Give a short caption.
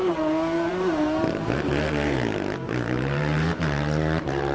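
Drag-racing ATV engine running at full throttle off the line. Its pitch climbs.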